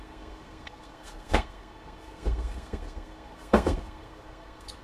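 Two sharp knocks a couple of seconds apart, the second the loudest, with a duller thump between them: objects being handled or set down.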